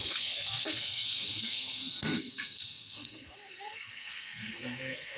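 Skipjack tuna sizzling in a hot double-sided grill pan on a gas stove: a steady hiss. A single sharp click comes about two seconds in, after which the hiss is fainter.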